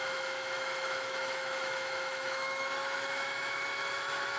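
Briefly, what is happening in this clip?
Restored Sunbeam Mixmaster Model 12 stand mixer's motor switched on, beaters spinning, its whine stepping up in pitch as the dial is turned through the speeds and getting louder at the top speeds.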